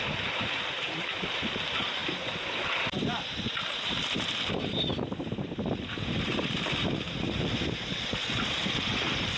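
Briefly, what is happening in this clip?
Wind buffeting the microphone and water rushing past the hull of a sailing yacht under way, an uneven, gusting hiss.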